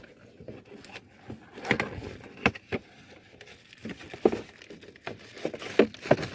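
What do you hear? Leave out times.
Plastic wrapping and cardboard packaging of a new cabin air filter crinkling and tearing as the filter is unpacked and handled, in irregular bursts of rustling with sharp clicks.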